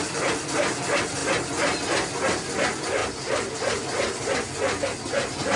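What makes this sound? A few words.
machine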